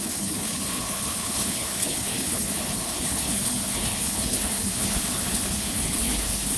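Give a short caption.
Beef sizzling steadily on a hot stone grill plate.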